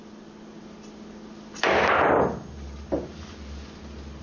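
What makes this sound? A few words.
pool balls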